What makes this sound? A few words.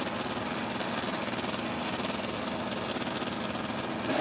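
engine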